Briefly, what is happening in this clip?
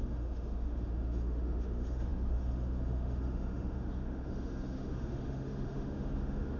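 Car driving on a wet road, heard from inside the cabin: a steady low rumble of road and tyre noise under an engine drone.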